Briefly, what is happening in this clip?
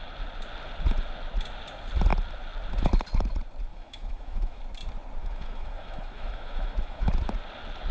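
Mountain bike riding a bumpy dirt singletrack, heard through a handlebar-mounted camera: continuous wind buffeting on the microphone, with the bike and camera mount rattling and knocking over roots and bumps.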